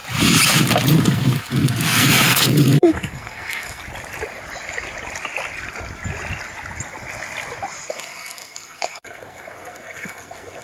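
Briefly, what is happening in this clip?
Small waves lapping faintly and unevenly against a rocky lakeshore.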